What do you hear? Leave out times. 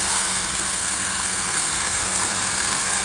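Thick jackfruit and coconut masala sizzling steadily in a non-stick pan over a gas flame while a wooden spatula stirs it, as the dry curry finishes cooking.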